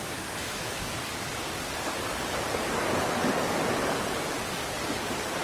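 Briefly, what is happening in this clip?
Waves washing against a concrete tetrapod breakwater.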